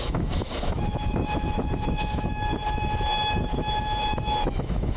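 Train horn sounding one long, steady note from about half a second in, cutting off near the end, over the running rumble of the moving train and wind buffeting the microphone.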